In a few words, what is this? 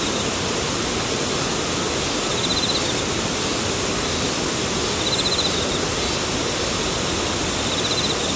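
cuckoo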